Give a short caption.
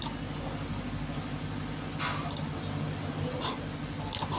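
Several faint computer mouse clicks, some in quick pairs, over a low steady electrical hum.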